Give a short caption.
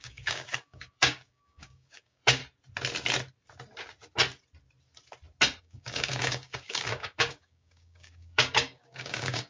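A tarot deck being shuffled by hand: repeated bursts of rapid card-on-card crackling and flicks, with short pauses between them.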